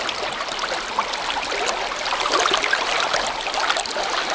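River water rushing and splashing: a steady, even rush of current dotted with small splashes.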